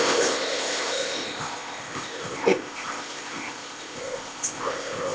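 Vacuum cleaner running steadily, its floor head worked over a tiled floor, with a couple of light knocks.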